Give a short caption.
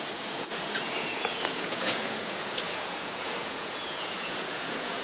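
Hummingbirds chasing each other around a feeder: a few sharp, very high chips scattered through.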